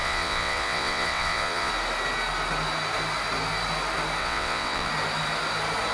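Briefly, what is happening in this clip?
DongCheng DZZ190 electric core drill starting up and running steadily under load as its core bit cuts into a concrete ceiling: a loud, even motor noise with a high whine.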